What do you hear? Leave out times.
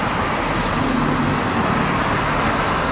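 Steady rushing hiss from the steam locomotive 60009 Union of South Africa, an LNER A4 Pacific, standing in steam with steam and exhaust escaping continuously.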